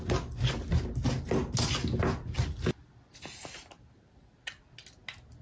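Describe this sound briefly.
Wooden spoon stirring and mashing a soft potato and corn mixture in a metal pan.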